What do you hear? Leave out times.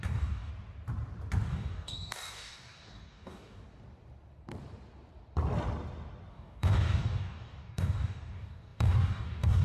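Basketball bouncing again and again on a hardwood gym floor, each bounce echoing in the hall, with a few short high sneaker squeaks.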